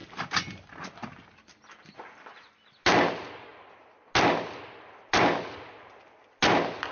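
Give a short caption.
Semi-automatic AR-15-pattern rifle (Uronen Precision UR-15 with a three-chamber compensator) fired as single aimed shots.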